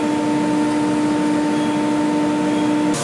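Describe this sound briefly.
MultiCam 3000-series CNC router running.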